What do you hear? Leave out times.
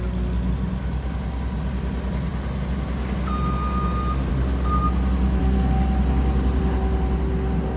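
Road roller engines running with a steady low rumble while compacting fresh asphalt.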